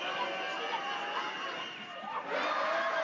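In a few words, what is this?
crowd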